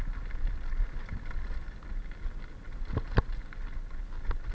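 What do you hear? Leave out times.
Mountain bike rolling fast downhill on a gravel track: a steady rumble and rattle of tyres and frame over the loose surface, with wind buffeting the microphone.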